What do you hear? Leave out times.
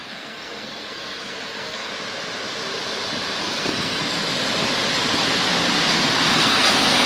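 Yellow NS electric multiple-unit passenger train running close past on the platform track: wheels on rail and running gear grow louder as it nears, hold at a steady loud level with a high whine.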